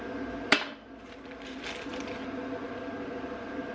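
A small black plastic plumbing fitting being handled: one sharp click just under a second in, then light rustling, over a steady hum in the room.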